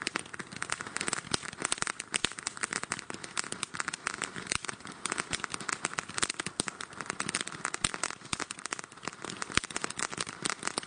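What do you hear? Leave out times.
Two Vulkanausbruch Gigant firework fountains burning side by side.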